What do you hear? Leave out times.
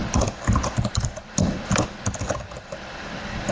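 Typing on a computer keyboard.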